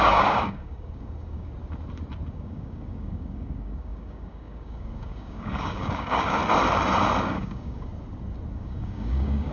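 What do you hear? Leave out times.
A 2022 Mazda 6's 2.5-litre four-cylinder engine running and revving as its front wheels spin and churn through deep snow.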